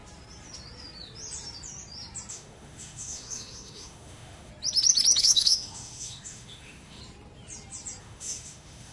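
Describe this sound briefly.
Minivet (mantenan) singing.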